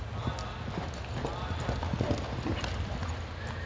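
Hoofbeats of a reining horse loping and turning on soft arena dirt, irregular muffled thuds over a steady low hum, with indistinct voices in the background.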